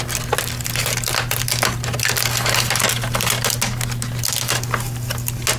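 Blue packing tape being peeled and a cardboard restraint pulled out of a printer's plastic paper input tray: irregular crackling, crinkling and small clicks and taps.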